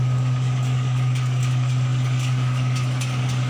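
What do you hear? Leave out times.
New Holland 8070 rice combine harvester running steadily while it cuts paddy, a loud constant engine drone with a strong low hum.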